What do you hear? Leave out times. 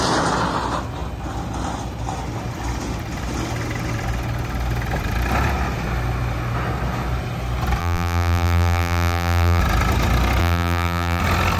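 Diesel engines of a JCB 3DX backhoe loader and a farm tractor running steadily.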